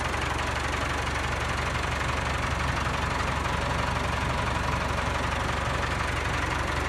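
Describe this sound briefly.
Farm tractor's diesel engine running steadily at an even speed, growing slightly louder over the stretch.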